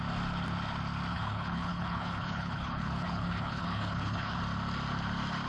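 Small outboard motor on an inflatable boat running at a steady speed: a low, even hum under a broad hiss.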